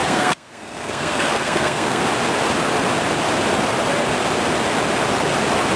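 Whitewater river rapids rushing steadily. About half a second in the sound cuts out briefly and fades back up.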